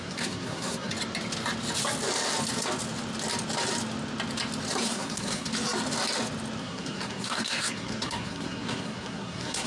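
Lid of a metal paint can being pried open with a small metal tool worked around its rim: irregular short metallic clicks and scrapes, one every second or so.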